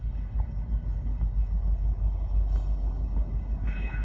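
Low, uneven rumbling background noise; near the end a railroad crossing's warning bell starts ringing in a quick, evenly repeating pattern.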